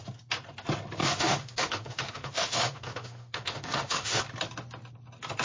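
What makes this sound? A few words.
cordless drill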